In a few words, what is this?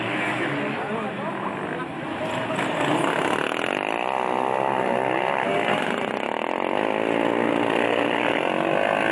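lawnmower engine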